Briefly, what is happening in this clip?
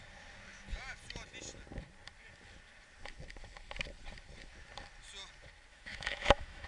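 Wind and airflow noise on the camera of a tandem paraglider in flight, with faint, indistinct talk and a few sharp knocks on the camera mount.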